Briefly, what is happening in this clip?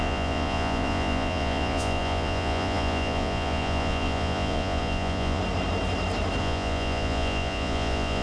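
Norfolk Southern diesel locomotives, an EMD SD70M-2 leading and a GE Dash 9-40CW behind, passing close by at the head of a freight train. Their engines run with a steady deep rumble, under a steady high-pitched tone.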